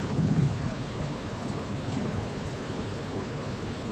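Steady room noise: an even hiss with a low rumble underneath, swelling briefly about half a second in.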